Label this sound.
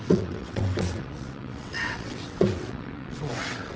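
pommel horse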